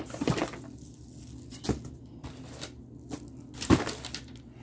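Boxed items wrapped in plastic cling wrap being handled and set down one after another: crinkling of the wrap with a series of short knocks, the loudest about four seconds in.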